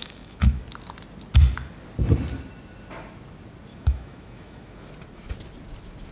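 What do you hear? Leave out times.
Close-up food-prep sounds of raw chicken pieces being seasoned in a glass bowl. First come a few soft clicks of a metal measuring spoon and seasoning being added.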